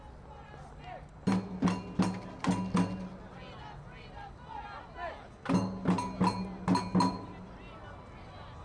The Demonstration for Ahmed H. by Migszol (see other sounds next to this one) is forming, a samba group starts to play, shouts like 'Freedom for Ahmed'.